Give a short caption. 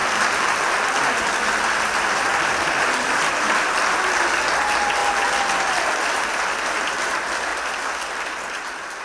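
Audience applauding steadily.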